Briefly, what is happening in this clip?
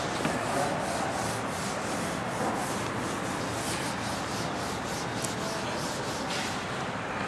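Whiteboard duster rubbing back and forth across a whiteboard as writing is wiped off, in repeated strokes.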